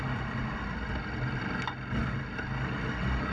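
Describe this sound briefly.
Motorcycle engine running steadily at low revs while the bike is ridden, with slight changes in pitch but no hard revving.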